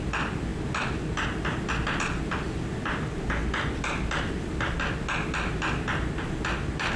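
Chalk writing on a blackboard: a run of short, irregular taps and scratches, one with each stroke of a letter, over a steady low hum.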